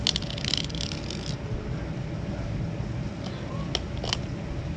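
Knife blade scraping and ticking along a lingcod's backbone and rib bones as it is filleted: a cluster of raspy scrapes about half a second in, then a few single sharp ticks later. It is the sound of the blade riding right against the bones, which is what you want to hear when filleting.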